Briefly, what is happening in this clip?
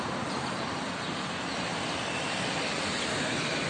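Steady background hum of distant street traffic.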